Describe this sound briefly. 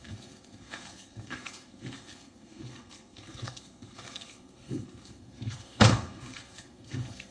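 Hands kneading minced chicken and grated onion for chicken koobideh kebab in a glass bowl: an irregular run of soft squishing and slapping as the mixture is worked to an even consistency.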